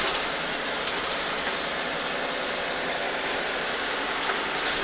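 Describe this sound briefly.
Steady engine and road noise heard from inside a moving vehicle's cabin.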